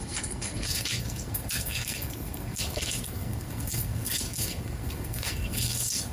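Half a lemon squeezed by hand over a salad bowl, heard faintly as a run of irregular soft clicks.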